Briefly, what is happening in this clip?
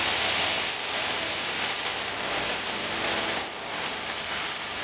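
Steady rushing ambience of a busy exhibition hall full of visitors.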